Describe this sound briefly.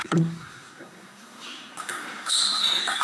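Applause in a sports hall.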